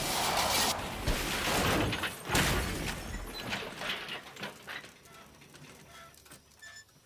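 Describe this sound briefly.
A Cadillac rolling over in a crash.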